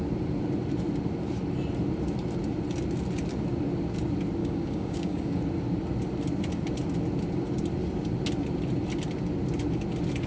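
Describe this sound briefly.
Steady low rumble and hum of airliner cabin noise while the plane sits on the ground, with a few faint clicks now and then.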